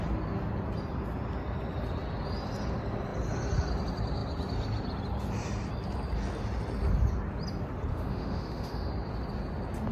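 Birds calling and chirping, with high thin calls over a steady low outdoor rumble, and a brief low thump about seven seconds in.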